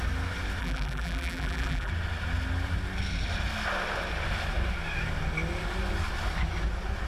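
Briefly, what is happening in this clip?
Ford Falcon's engine revving up and down over and over, heard from inside the car's cabin while it is driven round the track.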